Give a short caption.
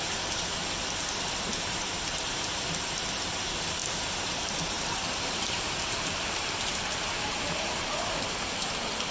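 Steady rain falling: a constant hiss with scattered sharper drips and ticks.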